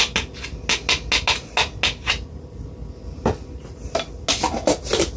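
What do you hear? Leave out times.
Spoon and plastic sour cream tub being handled, with sharp taps of the spoon against the tub.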